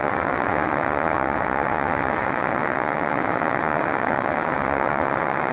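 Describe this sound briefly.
A railway locomotive approaching slowly, heard as a steady, even rumble with a faint hum and no distinct knocks or horn.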